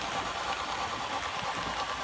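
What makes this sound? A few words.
model train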